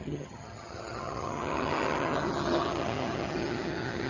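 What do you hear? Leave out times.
A vehicle passing on a wet, slushy street.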